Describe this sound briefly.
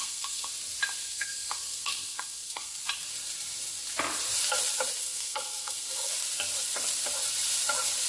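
Chopped onion sizzling in hot oil in a pot, with a wooden spoon tapping and scraping against the pot as it is stirred, in many short clicks over a steady sizzle.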